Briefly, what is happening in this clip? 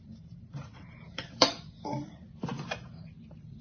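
Jigsaw puzzle pieces being handled, slid and pressed into place: irregular light clicks and taps, with a few sharper ones and soft shuffling between them.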